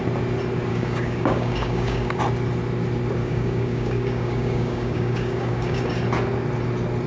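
Steady low electrical hum, with a few light clicks and one sharper click about one and a half seconds in.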